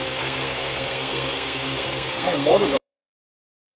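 AR.Drone 2.0 quadcopter hovering close by: a steady whir and whine from its four motors and propellers, with a brief voice near the end. The sound cuts off abruptly about three seconds in.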